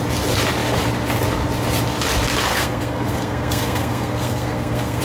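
Packaging rustling and crinkling as a package is torn open by hand, in scattered bursts with the loudest about two and a half seconds in, over a steady low hum.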